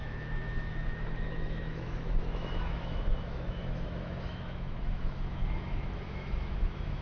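Westland Whirlwind helicopter with its Bristol Siddeley Gnome turboshaft engine flying past: a steady, loud low rotor and engine sound with a faint high turbine whine over it.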